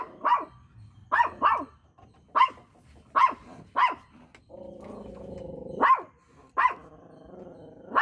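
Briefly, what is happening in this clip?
Miniature pinscher giving repeated sharp, high barks, many in quick pairs, guard-dog alarm barking at something outside.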